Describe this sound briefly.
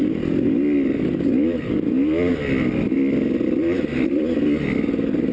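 Enduro dirt bike engine heard from the bike being ridden, revving up and down over and over as it climbs and picks its way along a rough dirt trail.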